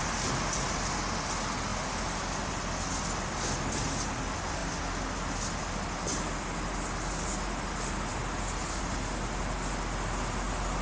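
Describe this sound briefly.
Automatic shrink-wrap packaging line running: the film cutting-and-sealing machine's steady mechanical noise with light repeated clicks.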